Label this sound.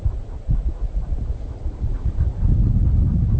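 wind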